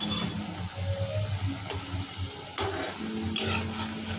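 Noodle pakoras deep-frying in oil in a metal kadai, sizzling steadily. A metal spatula clinks and scrapes against the pan about three times.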